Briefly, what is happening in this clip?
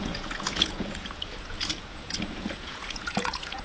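Water sloshing and splashing in a vessel, with many small clicks and knocks.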